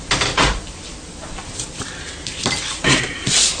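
Sheets of brown cardstock slid and shuffled on a tabletop and a plastic bone folder handled, a few short scrapes and taps about half a second in and again near the end.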